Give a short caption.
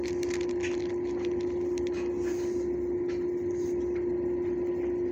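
A steady mechanical hum runs on unchanged.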